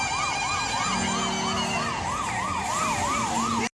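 Vehicle siren in a fast yelp, its pitch sweeping up and down about three times a second, with a steady lower tone joining about a second in. It cuts off abruptly just before the end.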